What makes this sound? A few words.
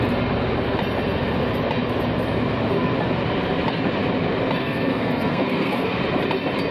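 diesel train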